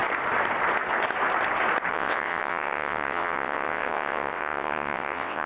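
Audience applauding, dense clapping that fades somewhat over the last couple of seconds.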